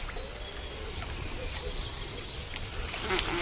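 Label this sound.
animal calls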